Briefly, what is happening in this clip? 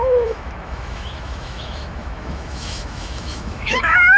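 Domestic cat yowling while a tomcat mounts a female and grips her by the scruff.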